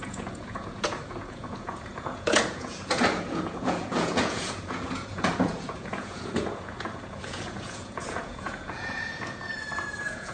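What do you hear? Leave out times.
A wok of milkfish in sauce simmering quietly on a gas stove, with scattered clinks and knocks of utensils and dishes.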